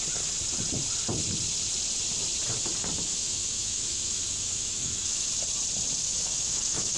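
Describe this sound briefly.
Steady high-pitched insect chorus, with scattered footsteps and a few sharp knocks on plywood roof sheathing as a man walks and works on the roof.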